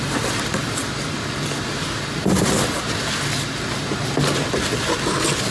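Two sharp knocks about two seconds apart as small objects are handled and set down, over the steady hiss of an electric fan.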